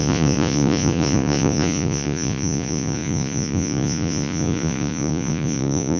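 Fighting cricket chirping steadily in a high-pitched trill, over a low steady hum.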